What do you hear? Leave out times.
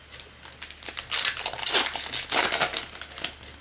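Foil trading-card pack wrappers being torn open and crinkled by hand, in irregular bursts of rustling.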